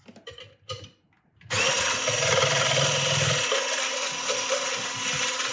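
Electric hand blender with a whisk attachment switching on about one and a half seconds in and running steadily, its motor whine and the whisk's hiss as it whips egg whites to stiff peaks.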